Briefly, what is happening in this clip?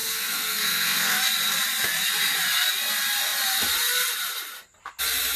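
Cordless power saw cutting into the wooden floor edge of an old trailer.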